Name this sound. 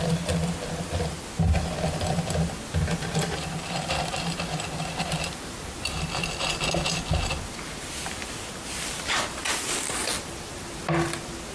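pastry brush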